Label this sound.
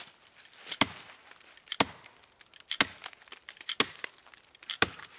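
axe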